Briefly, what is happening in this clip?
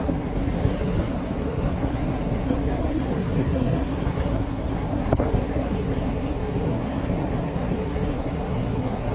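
Steady low rumble of wind buffeting the microphone.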